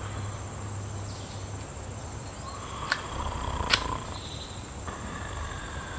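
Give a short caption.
A man snoring in slow, long drawn breaths.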